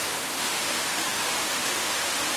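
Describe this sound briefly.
Waterfall pouring steadily, an even rush of falling water.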